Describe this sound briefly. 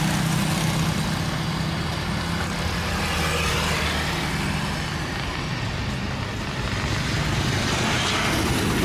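Jet airliner engines on landing and rollout.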